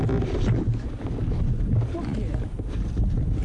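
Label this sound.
shotgun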